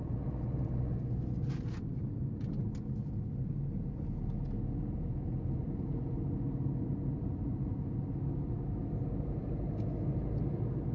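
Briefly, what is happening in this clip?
Steady rumble inside a moving car's cabin: engine and tyres on a paved road.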